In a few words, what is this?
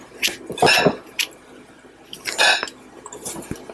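flour dredging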